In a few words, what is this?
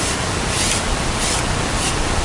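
horse grooming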